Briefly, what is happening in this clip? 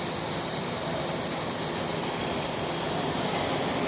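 Blast furnace taphole during tapping.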